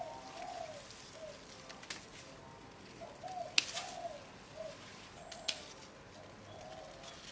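A dove cooing: a run of short coos that rise and fall, repeated one after another. A few sharp clicks fall between them, the loudest about four seconds in.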